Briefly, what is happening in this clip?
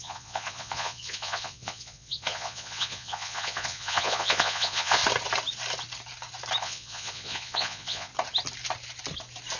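A brood of young chicks peeping: many short, high chirps overlapping constantly, over a faint steady low hum.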